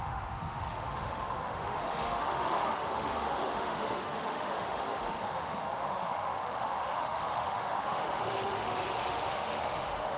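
Highway traffic as tractor-trailers and cars pass at speed, a steady, unbroken tyre roar.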